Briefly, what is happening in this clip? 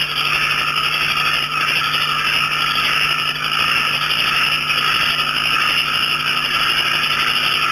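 Loud, dense night chorus of small frogs, banded bullfrogs and crickets calling together: a steady mass of rapid trills and chirps without a break.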